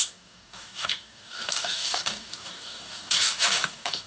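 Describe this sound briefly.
Light clinks, knocks and short scrapes of metal tools and a brass sheet being handled on a workbench: a steel rule and marking gauge set down and moved, and the plate shifted and repositioned.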